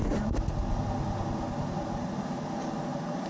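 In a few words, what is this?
camera handling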